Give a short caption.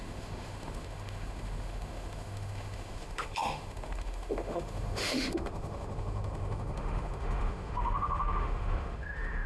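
Steady low hum of an electric desk fan running. Over it come scattered small clicks and taps at the table.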